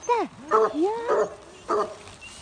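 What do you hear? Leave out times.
Griffon Nivernais puppies yapping and yelping in short, high rising-and-falling calls as they pull at a dead wild boar.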